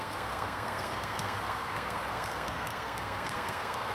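Footballs being struck in a passing drill on a grass pitch: scattered short, sharp knocks, several within a few seconds, over steady outdoor background noise.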